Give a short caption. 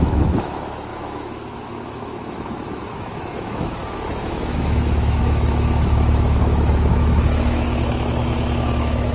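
Outdoor heat pump units running: a steady compressor hum with low tones under the whoosh of the condenser fan.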